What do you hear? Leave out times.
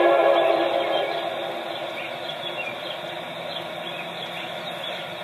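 Locomotive air horn on an approaching BNSF coal train sounding for a grade crossing.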